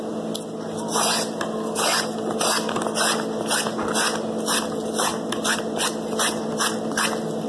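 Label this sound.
vegetable peeler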